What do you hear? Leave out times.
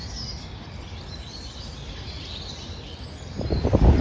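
Small birds singing and chirping.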